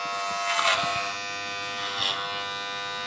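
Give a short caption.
Gold Wahl cordless hair clipper running steadily while cutting short hair up the nape, with short louder passes now and then as the blade works through the hair.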